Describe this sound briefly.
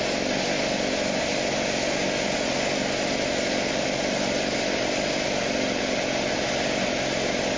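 Water-cooled Zenoah G300PUM two-stroke on a Goped Sport free-revving with no load.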